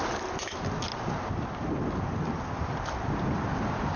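Steady outdoor rumble, with a few light clicks and rustles in the first second.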